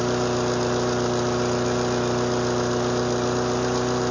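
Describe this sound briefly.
Briggs & Stratton single-cylinder engine on a Yard Machines walk-behind mower running steadily at a constant speed. It has just been brought back to life after having had water in it.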